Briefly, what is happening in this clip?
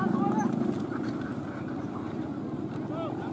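Low droning hum of Balinese kite hummers (guangan, the taut bow strung across the top of a large kite), held at a steady pitch.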